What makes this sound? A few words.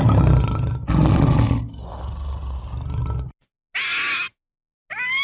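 lion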